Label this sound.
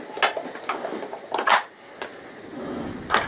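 metal parts handling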